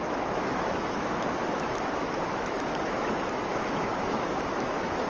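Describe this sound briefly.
Shallow, rocky river running over and around stones in a riffle: a steady, even rush of flowing water with small splashes and gurgles.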